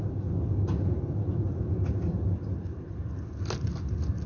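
Thunderstorm outdoor ambience: a steady low rumble with a few faint sharp clicks, the sharpest about three-quarters of the way through and a small cluster just after it.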